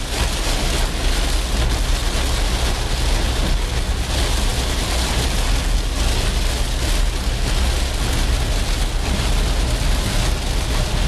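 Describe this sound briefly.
Heavy rain beating on a moving car's roof and windshield over road noise, heard from inside the cabin.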